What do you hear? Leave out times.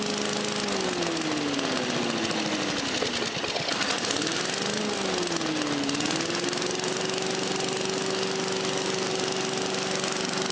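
5-horsepower engine of a walk-behind leaf blower running on its first start after being unseized and fitted with a replacement carburetor, with a stick held in as a makeshift choke.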